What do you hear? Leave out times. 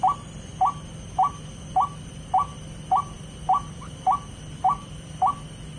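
White-breasted waterhen (ruak-ruak) call played from a Bluetooth speaker as a trapping lure.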